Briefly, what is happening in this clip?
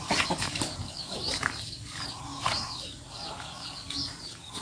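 Hoe chopping and scraping through a heap of wet sand-and-cement mortar in irregular strokes, with chickens clucking in the background.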